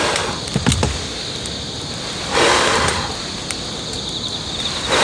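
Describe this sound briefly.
Four short breathy mouth sounds of a person eating hot tripe stew off a spoon, blowing and slurping, with a few soft clicks between them. Crickets chirp steadily in the background.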